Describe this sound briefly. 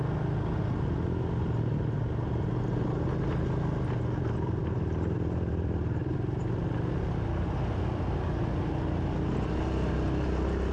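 ATV engine running under way.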